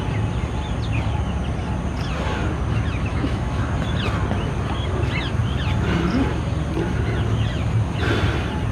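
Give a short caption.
Outdoor rural ambience: many birds chirping and calling in short scattered notes over a steady low background noise.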